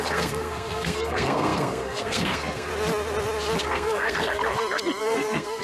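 Fly buzzing: a steady, slightly wavering drone, with scattered short clicks over it.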